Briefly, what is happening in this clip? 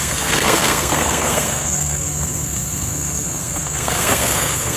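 Steady high-pitched insect trill.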